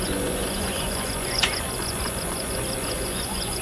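Outdoor dusk ambience: insects drone steadily at a high pitch, with a fast, regularly repeating high chirp and a single sharp click about one and a half seconds in.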